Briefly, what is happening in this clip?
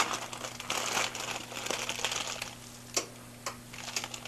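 Clear plastic zip-top bag of shredded Swiss cheese crinkling in several irregular bursts as it is shaken and squeezed out. A steady low hum runs underneath.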